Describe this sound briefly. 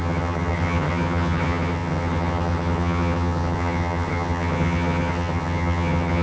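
Semi-truck driving on the highway: a steady engine drone and road rumble with a faint, constant hum above it, unchanging throughout.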